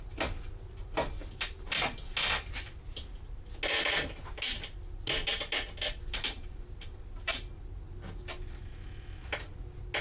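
Irregular clicks, taps and knocks of hand work on a car bumper's parts and hardware, with a brief scraping rustle about three and a half seconds in.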